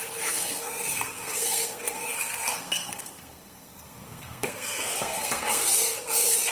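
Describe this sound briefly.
Steel spoon scraping and stirring around the inside of a stainless steel pot of milk thickening with custard powder.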